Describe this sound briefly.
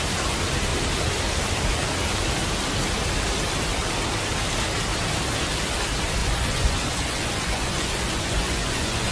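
Steady rain, an even hiss across the whole range with a low rumble beneath, used as the masking bed of a subliminal recording.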